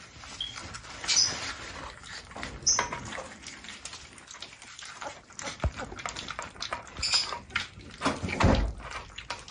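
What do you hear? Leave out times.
Xoloitzcuintle puppies eating soft wet food from stainless steel bowls: scattered chewing and smacking, bowl clinks and short high squeaks.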